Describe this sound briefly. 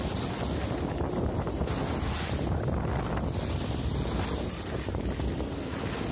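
Air rushing over the microphone of a handheld camera carried by someone skiing down the slope: a steady, loud wind noise that wavers in strength.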